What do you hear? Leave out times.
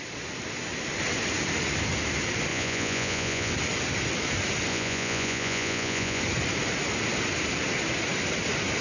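Wachirathan Waterfall's heavy cascade pouring into a rocky pool.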